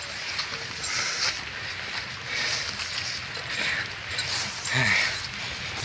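A hiker breathing hard while climbing a steep trail, with soft rhythmic breaths a little over a second apart close to the microphone. A brief vocal sound comes about four and a half seconds in.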